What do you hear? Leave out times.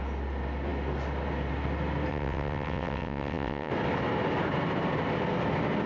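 Cabin noise of an Aizu Railway AT700 diesel railcar under way: a steady low engine drone over rumbling wheel and rail noise.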